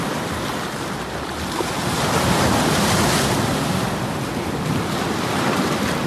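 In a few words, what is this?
ocean waves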